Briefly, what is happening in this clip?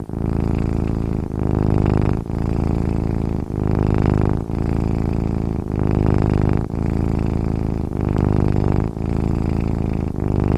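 Domestic cat purring steadily and close up.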